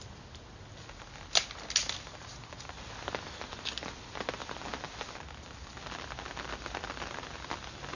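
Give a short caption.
Light rain pattering, with a few sharp clicks.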